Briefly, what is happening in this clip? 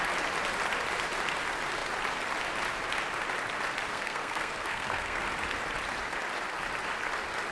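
Concert audience applauding a string sextet's performance.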